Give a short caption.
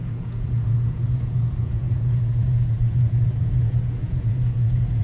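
Bachmann HO scale model train running on the layout track: a steady low motor hum with wheel rumble.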